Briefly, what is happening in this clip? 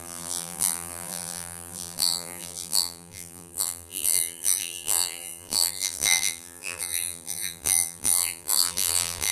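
Soaked, drained moong dal being scraped out of a bowl into a steel mixer-grinder jar.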